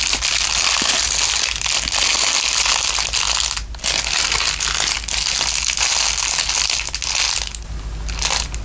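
Thin clear plastic wrapper crinkling and crackling in the hands as a squishy toy is unwrapped, in irregular handfuls; it dies down about seven seconds in.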